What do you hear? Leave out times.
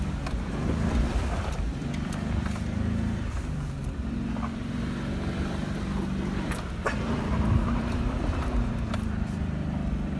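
Jeep engine heard from inside the cab, its revs rising and falling as it pulls up a steep, rough dirt trail.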